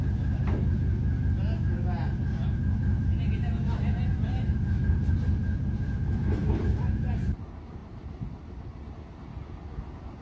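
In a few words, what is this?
ferry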